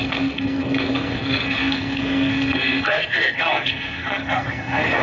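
Air traffic control radio recording: a steady hum over constant radio hiss, broken about two and a half seconds in by short stretches of indistinct voices.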